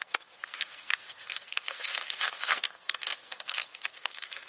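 Plastic toy packaging crinkling and crackling in the hands as it is opened and the pieces are pulled out, an irregular stream of sharp crackles that thickens about two seconds in.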